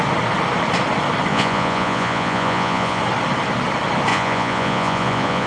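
A steady rushing background noise, with a few faint clicks of a knife cutting through small pieces of vegetable held against the thumb.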